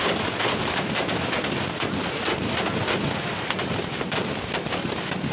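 Firecrackers packed inside a burning Ravan effigy going off in a rapid, continuous string of bangs and crackles.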